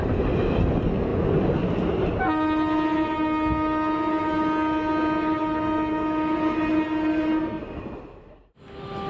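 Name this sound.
train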